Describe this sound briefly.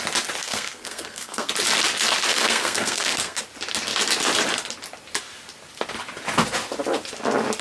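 Clear plastic wrapping of a vacuum-sealed, double-wrapped package crinkling and crackling in irregular bursts as it is handled and worked open.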